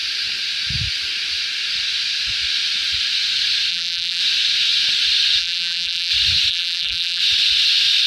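Chorus of cicadas: a steady, shrill, high hiss that slowly grows louder, with faint low thuds underneath.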